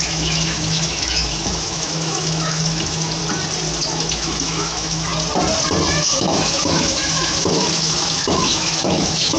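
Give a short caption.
Chopped onions sizzling in hot oil in a metal kadai.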